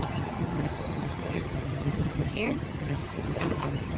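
Wind buffeting the microphone in a gusty low rumble, with a couple of sharp clicks near the end.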